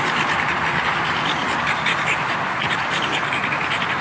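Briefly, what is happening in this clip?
French bulldog snuffling and breathing noisily as it noses and paws at a ball in grass, with steady scratchy rustling and many small clicks.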